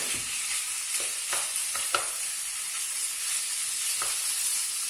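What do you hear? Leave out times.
Strips of pork sizzling as they sear in hot oil in a frying pan. A steady high hiss runs throughout, broken by occasional sharp clicks of a wooden spoon against the pan as the meat is stirred.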